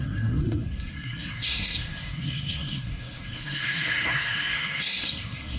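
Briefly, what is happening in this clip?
Oxpeckers calling.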